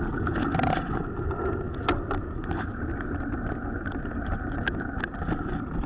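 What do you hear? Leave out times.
Bicycle ridden over a gravel forest track: a steady rumble from the tyres and wind on the microphone, with scattered sharp clicks and rattles from the bike.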